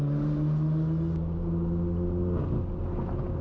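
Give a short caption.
Straight-piped BMW M4 F82's twin-turbo inline-six through a non-resonated AWE track exhaust, driving.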